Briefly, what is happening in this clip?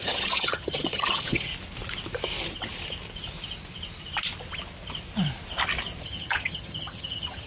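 Hands splashing and groping in a shallow muddy puddle while catching fish, with scattered sharp splashes and clicks of water. Underneath runs a steady high-pitched chirring of night insects.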